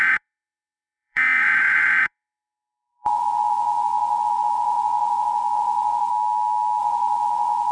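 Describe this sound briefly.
Emergency Alert System tones.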